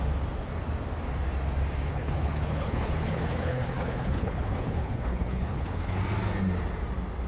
Berlin: Vermessungspunkt Friedelstraße / Maybachufer - Klangvermessung Kreuzkölln ::: 08.10.2010 ::: 10:39
Berlin, Germany, 8 October 2010, 10:39